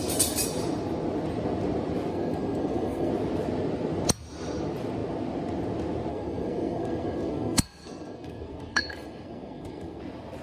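Steel clinking on a steel anvil: a quick cluster of ringing clinks as tongs set a red-hot bar down, then single sharp clinks about four, seven and a half and eight and a half seconds in. A steady rushing noise runs underneath and drops in level after the later clinks.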